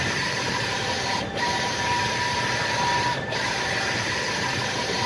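Large-format printer printing on sticker vinyl: the print-head carriage running across the sheet with a steady whine. The whine drops out briefly about every two seconds, as the carriage turns at the end of each pass.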